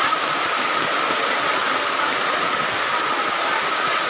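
Heavy rain and fast-flowing floodwater making a steady, even hiss.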